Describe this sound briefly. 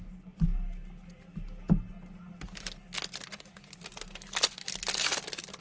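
A few light knocks.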